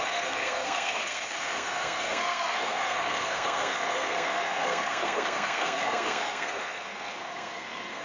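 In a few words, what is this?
steam locomotive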